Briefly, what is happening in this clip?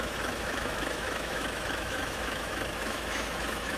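Steady engine noise, like a heavy vehicle idling.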